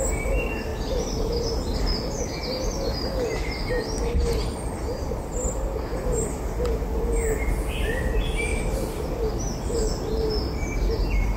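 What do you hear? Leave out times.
Woodland birdsong.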